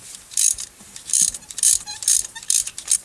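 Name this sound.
ratchet wrench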